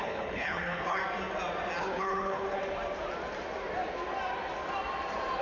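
Indistinct voices echoing in a large indoor track arena, a steady wash of talk and calling with no words that can be made out.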